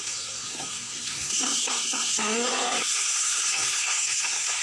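Turmeric-coated potato wedges sizzling in hot oil in a kadai, a steady hiss that starts loud about one and a half seconds in. The potatoes are nearly done frying.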